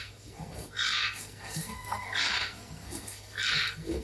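A sow breathing hard through her nose while restrained for artificial insemination. There are four short, rhythmic huffs, each about half a second long and roughly a second and a quarter apart.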